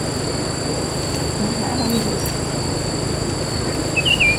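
Steady high-pitched insect chorus, two unbroken shrill tones held throughout. A brief warbling call cuts in about four seconds in.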